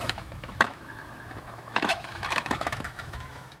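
Skateboard wheels rolling on concrete, with a sharp crack a little under a second in and another about two seconds in, then a few lighter clacks. These are the board being popped and landing on the concrete as a half cab is ridden.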